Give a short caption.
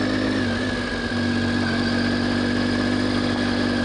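Motorcycle engine running under way on a dirt track.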